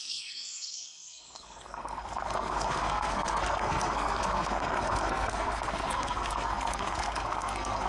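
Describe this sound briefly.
Dense, high-pitched chirping like a chorus of birds or insects over a faint hiss.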